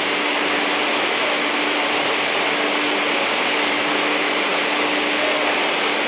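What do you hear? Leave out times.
Panel beam saw running: a steady rushing noise with a constant low hum underneath, unchanging throughout.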